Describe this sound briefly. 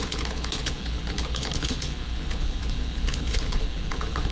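Typing on a computer keyboard.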